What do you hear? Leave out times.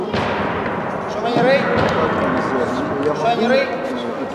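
Voices of people talking and calling across a large hall.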